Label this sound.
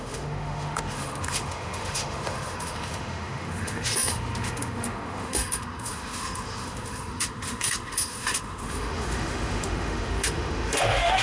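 diesel engine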